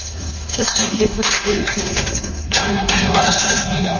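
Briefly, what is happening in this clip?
Repeated metal clinks and scrapes as a ship's main-engine cylinder cover is lowered on a chain hoist onto its seat, over a steady low machinery hum.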